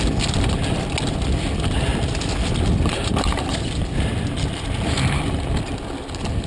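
Mountain bike descending a dirt singletrack at speed: wind buffeting the camera microphone over the rumble of tyres on dirt and the rattle of the bike. A few sharp clacks cut through, the loudest about a second in.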